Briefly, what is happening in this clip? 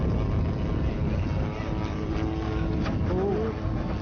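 Radio-controlled model airplane engine running steadily with its propeller, over a low haze, with people's voices talking faintly now and then.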